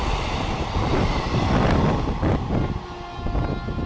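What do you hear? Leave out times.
A WAP-4 electric locomotive's horn sounds in several long blasts as an express train passes at speed.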